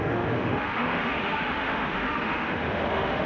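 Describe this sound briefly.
Steel mill machinery noise.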